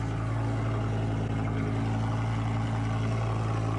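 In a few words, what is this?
car engine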